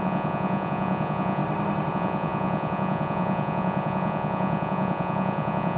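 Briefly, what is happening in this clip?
Electric potter's wheel running at a steady speed: a constant motor hum with several fixed tones.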